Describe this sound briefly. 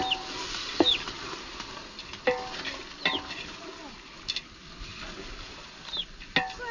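Dagaa (small dried fish) sizzling in a large aluminium pot over a wood fire, with a steady hiss, while a long stirring stick scrapes through the fish and knocks against the pot several times, the pot ringing briefly after some knocks.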